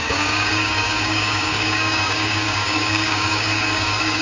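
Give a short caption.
Electric stand mixer running with a steady motor whine as its dough hook kneads flour and water into bread dough.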